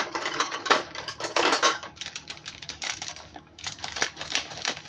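Plastic bag of grated cheese rustling and crinkling as it is handled. In the second half come quick light clicks and clinks of metal scissors being picked up and opened to cut the bag.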